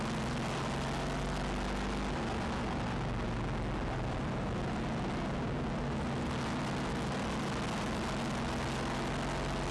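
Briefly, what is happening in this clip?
Race car engine running hard at racing speed, heard from inside the car, so loud that the recording is overloaded throughout. Its pitch falls and climbs again a few times, around the turns of the track.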